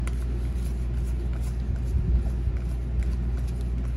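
Topps 2020 Series 2 baseball cards being flipped and slid through a pack by hand: faint, scattered papery clicks over a steady low hum.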